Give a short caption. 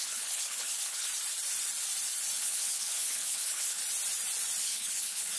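Fried masala paste in a hot frying pan hissing and sizzling loudly as water is added and stirred in with a wooden spatula, the water flashing to steam in the hot oil.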